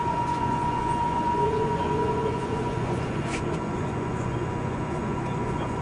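Airbus A380 cabin noise on the takeoff run: a steady rumble of engines and rolling wheels, with a steady high engine whine over it.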